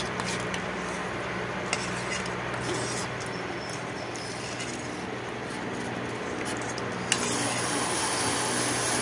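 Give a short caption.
Steel spoons scraping and clinking against steel plates as two people eat instant noodles, heard as scattered sharp clicks over a steady low hum.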